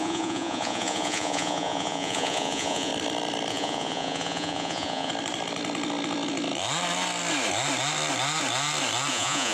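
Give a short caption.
Chainsaw running and cutting through a dead rubber tree, its engine pitch rising and falling as it is revved into the cut.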